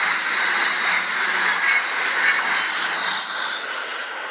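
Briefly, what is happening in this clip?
NS Sprinter electric train passing close by.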